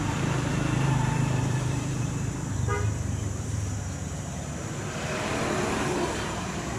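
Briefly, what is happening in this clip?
Steady background road-traffic noise.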